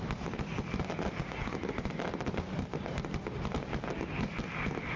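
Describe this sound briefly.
A dense, continuous barrage of aerial fireworks: shell bursts and crackle follow one another without a break.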